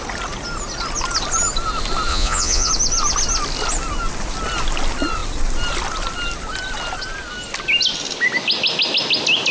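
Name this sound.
canoe paddle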